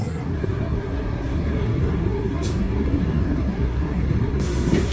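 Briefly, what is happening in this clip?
Cabin of a LiAZ 5292.71 city bus under way: a steady low drone of engine and road noise.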